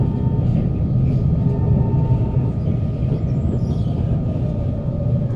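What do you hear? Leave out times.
Kawasaki Heavy Industries C151 metro train running at steady speed, heard from inside the carriage: a steady rumble of wheels on rail with a steady whine from its GTO-VVVF traction motors. A few brief higher tones come and go.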